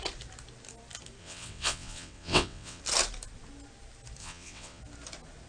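Foil wrapper of a trading card pack being torn open and crinkled by hand: a few short crackles, the loudest about two and a half seconds in, followed by a longer crackle.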